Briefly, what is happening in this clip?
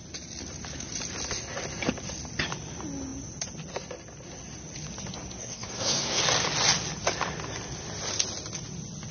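A steady high-pitched drone of insects.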